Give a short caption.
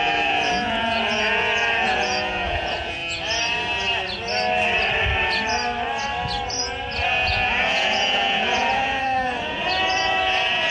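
A large flock of sheep bleating, many calls overlapping one another without a break.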